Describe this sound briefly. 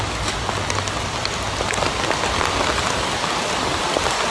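Rain falling steadily, with scattered drops ticking sharply on a surface close by.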